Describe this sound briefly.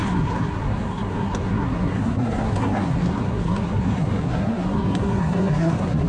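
Tour boat's engine running with a steady low drone as the harbour cruise gets under way, growing slowly louder, over the rush of water and wind.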